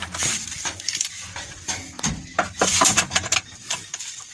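Light metallic clicks, taps and rattles of a hand working on a Bajaj petrol three-wheeler's engine around the spark plug, a scatter of irregular knocks with the sharpest about three seconds in.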